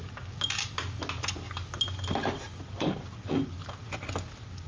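Scattered light clicks, knocks and metal clinks as a laptop's display assembly is handled and lifted free at its metal hinges, with one ringing metallic clink about two seconds in.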